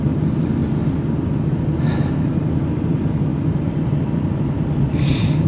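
Steady low mechanical hum, with a faint brief hiss about one and a half seconds in and a louder short hiss near the end.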